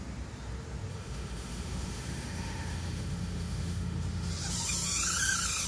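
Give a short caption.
Small electric motors and gears of a radio-controlled, converted Bruder mini excavator toy whirring over a steady low hum as the boom moves.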